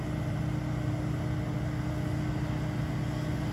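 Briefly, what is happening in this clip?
Liebherr A924C Litronic wheeled material handler's diesel engine running steadily while its hydraulics work the boom, raise the cab and slew the machine.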